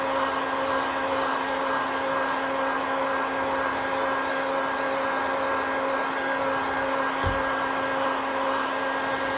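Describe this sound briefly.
Handheld electric heat gun blowing hot air without a break: a steady rush of air over a constant motor hum.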